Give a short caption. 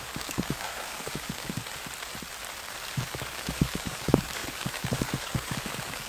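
Wood cracking and knocking.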